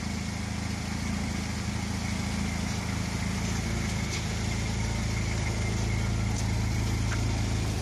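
1997 Jeep Wrangler engine idling steadily, getting a little louder near the end.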